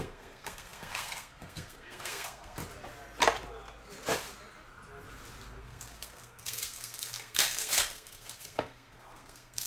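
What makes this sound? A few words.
card pack wrapper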